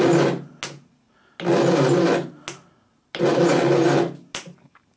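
Electric starter motor on a Reliant Regal 600cc engine cranking the engine over in three short bursts of about a second each, each ending in a sharp click as the battery lead is lifted off. The engine turns but does not fire, and the starter's drive pinion is sticking and not returning to disengage from the flywheel.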